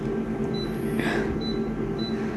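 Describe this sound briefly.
Photocopier touchscreen giving four short high beeps as its settings are tapped, over the steady hum of the copier's fans running.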